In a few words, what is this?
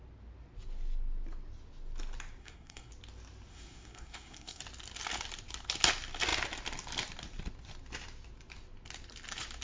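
foil wrapper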